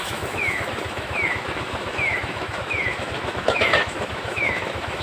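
Metal spatula clinking and scraping against a wok, sharply at the start and twice about three and a half seconds in, over a steady hiss. Through it runs a short, high, falling chirp from a night-calling animal, repeated evenly about every three-quarters of a second.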